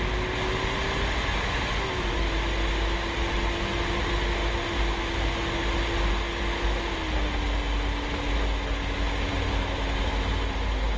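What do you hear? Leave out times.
Road and wind noise from under a moving vehicle, heard right at its solid front axle and steering linkage, with a heavy low rumble.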